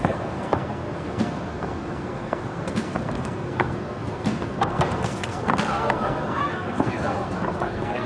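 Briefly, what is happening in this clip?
Boxing-arena crowd.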